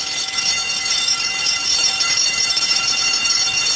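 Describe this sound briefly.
Bell alarm clock ringing without a break, loud and bright.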